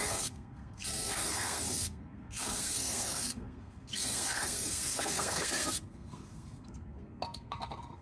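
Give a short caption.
Aerosol spray can with a straw nozzle hissing in about a dozen short bursts, cleaning the inside of a brake drum.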